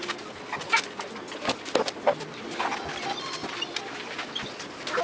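Metallic gift-wrapping paper crinkling and rustling in short bursts as it is folded and creased by hand, with a few soft low cooing sounds.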